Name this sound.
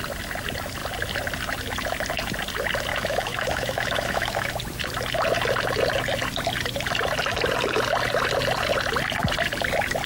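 pouring liquid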